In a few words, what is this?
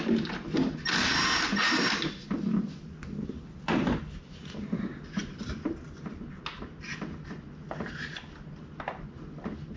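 cordless ratchet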